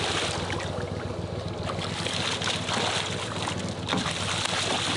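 Hooked alligator gar thrashing at the surface beside the boat, splashing water hard in surges, loudest at the start and again about three seconds in, over a steady low hum.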